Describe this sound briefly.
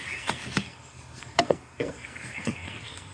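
Scattered knocks and clicks, irregular and about half a dozen of them, over a faint outdoor background in which a bird chirps now and then.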